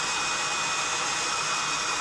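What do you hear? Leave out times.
Handheld hairdryer blowing steadily, a rushing airflow with a high motor whine.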